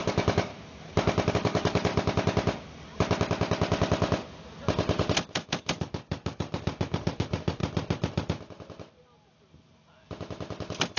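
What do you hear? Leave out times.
Mk19 40mm grenade machine gun firing bursts of automatic fire, a steady rapid chain of heavy shots.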